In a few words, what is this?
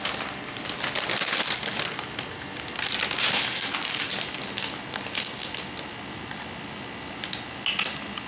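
wrapping paper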